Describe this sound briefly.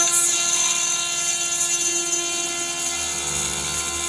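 CNC router spindle turning a 3.175 mm single-flute end mill at 16,000 rpm, milling aluminium, with a steady whine over a bright high hiss from the cut.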